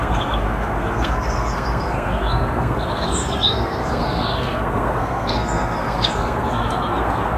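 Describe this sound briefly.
Small songbirds at a winter feeder chirping and calling, many short high chirps in quick succession, over a steady low hum.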